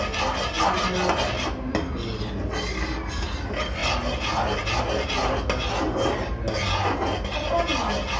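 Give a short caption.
Metal spoon scraping continuously around a steel kadhai as boiling sugar syrup is stirred, a rhythmic rasping in quick even strokes. The syrup is being cooked down with a little ghee into tagar, the grainy sugar base for besan laddu.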